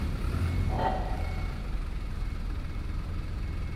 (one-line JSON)
{"title": "龍陣一號公園, Da’an Dist., Taipei City - in the Park", "date": "2015-07-20 07:42:00", "description": "Morning in the park, Construction Sound", "latitude": "25.03", "longitude": "121.54", "altitude": "21", "timezone": "Asia/Taipei"}